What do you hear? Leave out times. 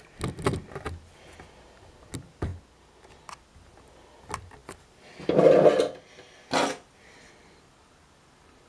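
29 mm Tech Deck fingerboard worked by hand on a granite countertop and a plastic stair-and-ramp set: many sharp clacks of the board popping and landing, with short stretches of its small plastic wheels rolling.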